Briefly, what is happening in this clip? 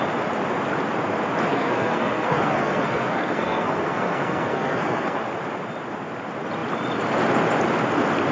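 Rushing water of a shallow river running fast over stones, a steady dense wash.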